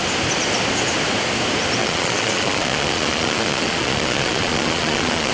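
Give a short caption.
Steady, even rushing outdoor noise on the river.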